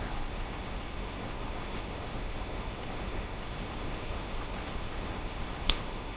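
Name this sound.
computer mouse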